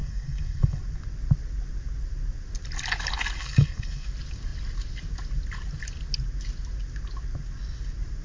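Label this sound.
water splash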